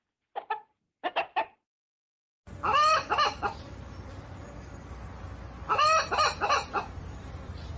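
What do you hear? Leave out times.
Domestic hen calling: a few short clucks.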